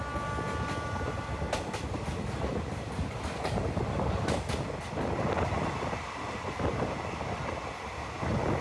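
Passenger train running along the track, heard from an open doorway: a steady rush of wheel and track noise with clicks as the wheels pass rail joints. A faint steady high tone sounds in the first two seconds. The noise grows louder near the end as the train runs into a tunnel.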